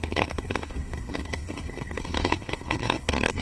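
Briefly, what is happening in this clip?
Passenger train running, heard from inside the carriage: a steady low rumble with frequent clicks and rattles.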